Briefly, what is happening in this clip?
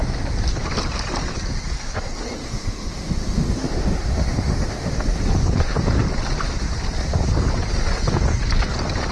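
Wind rushing over the camera microphone and tyres rolling on dry dirt as an enduro mountain bike descends a singletrack at speed, with scattered sharp knocks and rattles from the bike over bumps.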